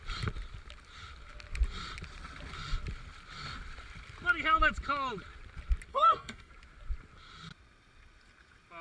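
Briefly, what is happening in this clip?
Kayak running a rapid.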